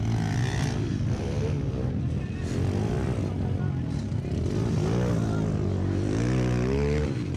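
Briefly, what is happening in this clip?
Dirt bike engines revving on a mud track, pitch rising and falling repeatedly as the riders open and close the throttle. Voices can be heard underneath.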